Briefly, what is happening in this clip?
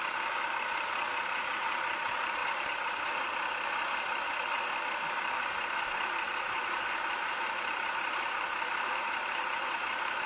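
Railway train running steadily, a continuous even noise that does not change or break.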